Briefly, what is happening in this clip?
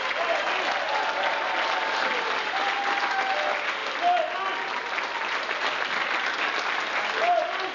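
Audience applauding steadily through a curtain call.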